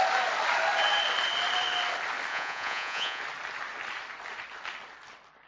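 Audience applauding, dying away gradually over several seconds.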